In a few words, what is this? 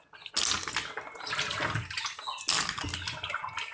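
running water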